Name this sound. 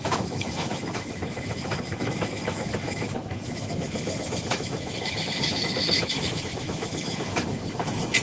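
sandpaper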